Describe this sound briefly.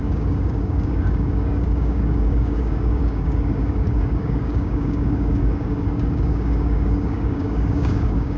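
Airbus A220-300 cabin noise heard from a window seat: a steady, loud rumble from its Pratt & Whitney PW1500G geared turbofans and airframe, with a steady hum running under it.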